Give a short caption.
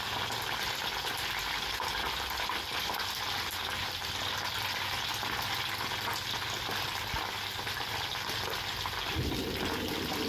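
Flour-battered fish pieces deep-frying in a wok of hot oil, a steady sizzle with scattered pops.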